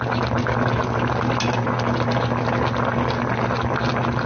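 Vinegar broth bubbling at a simmer in a pot of fish paksiw, a steady crackle of small pops over a low hum.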